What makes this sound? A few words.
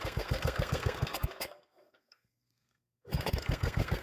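engine starter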